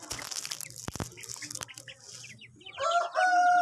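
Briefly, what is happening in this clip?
Chicks peeping rapidly in high, fast chirps.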